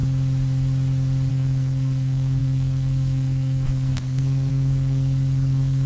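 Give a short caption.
Steady low electrical hum with evenly spaced overtones on a recording of an old radio broadcast.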